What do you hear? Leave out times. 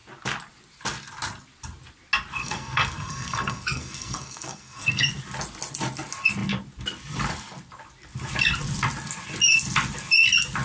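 Hand-cranked metal meat grinder grinding shelled walnuts as the crank turns, with repeated short high squeaks.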